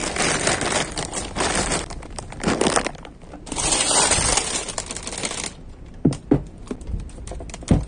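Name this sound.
plastic bag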